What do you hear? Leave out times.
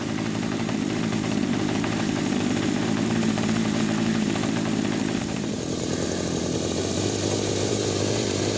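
A 35 cc Moki M210 engine on a giant-scale P-51 Mustang model, running loud and steady at high revs.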